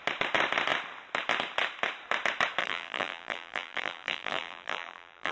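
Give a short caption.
A string of firecrackers going off: a rapid, continuous run of sharp cracks.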